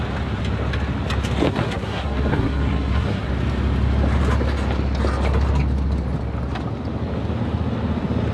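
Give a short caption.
Four-wheel-drive vehicles crawling slowly over sandstone slickrock: engines running at low revs, with tyres crunching and popping on rock and grit.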